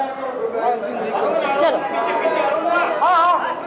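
Several people's voices talking over each other in a crowd, with one voice calling out, rising and falling, about three seconds in.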